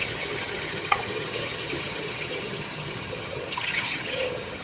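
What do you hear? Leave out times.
Water poured into a hot karahi of fried masala, chicken and peas, hissing and sizzling as it hits the oil.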